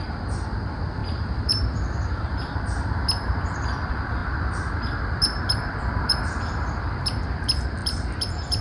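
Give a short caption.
Red squirrel barking.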